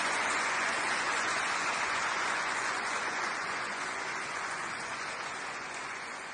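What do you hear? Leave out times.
Concert audience applauding in a strongly reverberant stone hall.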